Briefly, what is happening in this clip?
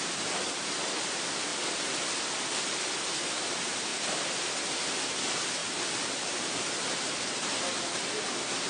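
Sino Star C7 brush car wash machine spraying water and scrubbing a car with its rotating brushes: a steady hiss of water spray.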